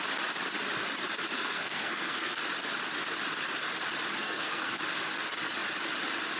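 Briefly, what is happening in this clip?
Steady hiss of outdoor air and weather noise on a nest webcam's microphone.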